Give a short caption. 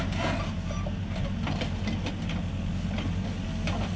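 Hidromek 102B backhoe loader's diesel engine running steadily under digging load while the backhoe cuts a trench, with frequent knocks and scrapes of the bucket in the soil.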